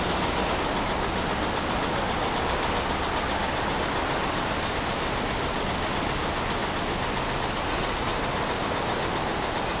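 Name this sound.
road traffic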